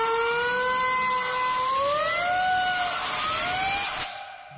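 Compressed air from a blow gun hissing onto a turbocharger's wheel, spinning it with a whine that rises and wavers in pitch as the air is aimed at the blades. The air cuts off about four seconds in and the hiss stops.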